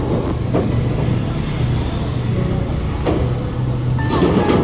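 Steady low hum with a few short metal clinks from a wrench working the oil drain bolt under a scooter engine.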